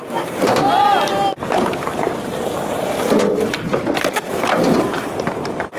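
Skateboard wheels rolling on a concrete park, with repeated sharp wooden clacks of the deck popping, landing and knocking. A voice calls out briefly about a second in.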